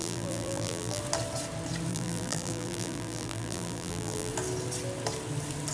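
Chopped onions, dried red chillies and curry leaves sizzling in oil in a stainless steel pan while a metal slotted spoon stirs and scrapes them, with a few sharp clicks of the spoon against the pan. The onions are being sautéed in the tempering.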